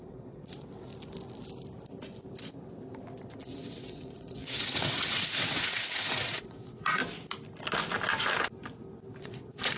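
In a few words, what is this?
food preparation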